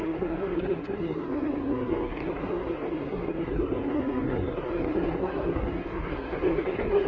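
Wind buffeting the body-worn microphone and road rumble from a Zero 10X electric scooter riding along, with a steady low hum underneath that shifts pitch slightly now and then.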